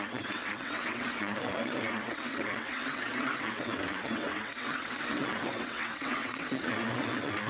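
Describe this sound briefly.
Cordless drill running steadily at speed, spinning a mixing paddle through damp groundbait in a bucket.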